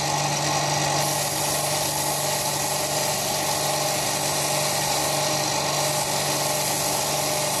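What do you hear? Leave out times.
Small benchtop belt-and-disc sander running steadily with a 120-grit belt, its motor hum and belt hiss mixed with the rasp of a steel knife edge being ground on the belt to raise a burr.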